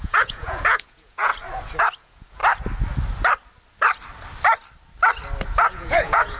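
Black German Shepherd barking repeatedly and fast, about two sharp barks a second, as it pulls on the leash toward the helper with the bite sleeve in Schutzhund protection work.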